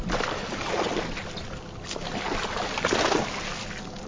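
A hooked fish thrashing at the surface beside the boat, splashing water in two spells, with a sharp click between them.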